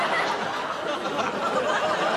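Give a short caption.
Studio audience laughing, many people chuckling at once, the laughter holding steady.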